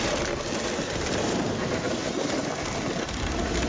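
Avalanche rumbling: a loud, steady, dense rumble of snow sliding down a mountainside.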